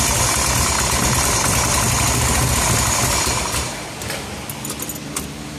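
Ferrari 308 GTSi's 2.9-litre V8 running steadily at idle, fresh from a timing-belt replacement, then falling away about four seconds in as it stops. A single sharp click near the end.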